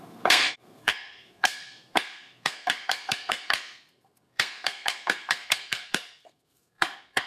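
Loud sharp claps: four single ones about half a second apart, then quick runs of about five a second with short pauses between the runs.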